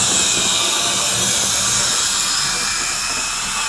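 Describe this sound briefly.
Z-scale model train running on its track: the locomotive's tiny electric motor whines high, its pitch drifting up and down, over a steady hiss.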